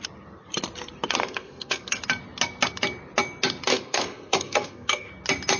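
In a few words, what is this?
hammer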